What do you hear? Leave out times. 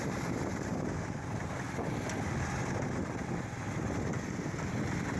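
Motorcycle running at speed, heard from on board, with steady wind noise rumbling on the microphone.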